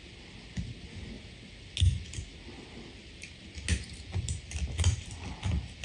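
Small metallic clicks of split-ring pliers working an open split ring and swivel onto the eye of a vertical ball fishing lure: one sharper click about two seconds in, then a run of lighter clicks.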